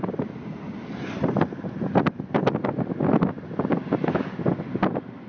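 Wind buffeting a phone's microphone in rapid, irregular gusts.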